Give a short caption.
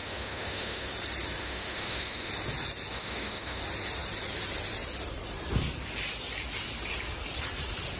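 Steady outdoor hiss of an approaching storm, with a low rumble underneath.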